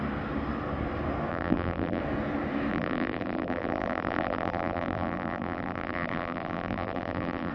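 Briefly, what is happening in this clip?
Lockheed C-130J Hercules with four Rolls-Royce AE 2100D3 turboprop engines running while it taxis: a steady drone with a hum of low propeller tones.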